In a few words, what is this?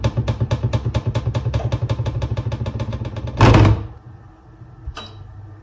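stove igniter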